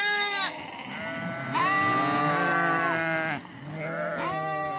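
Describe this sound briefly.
Young goat kids bleating, several wavering cries one after another.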